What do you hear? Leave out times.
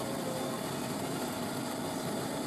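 Gas lampworking bench burner running, with the steady rush of its flame.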